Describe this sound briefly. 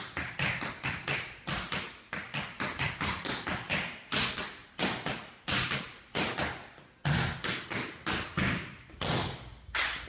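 Tap shoes striking a wooden floor in a continuous tap-dance routine.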